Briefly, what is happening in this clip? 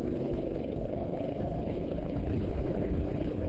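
Go-kart engine running at speed, heard close up from on board. Its pitch rises and falls with the throttle through corners and along straights.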